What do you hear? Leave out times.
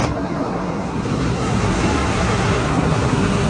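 Attack helicopter in flight heard from a camera on its airframe: loud rotor and engine noise mixed with heavy wind rush.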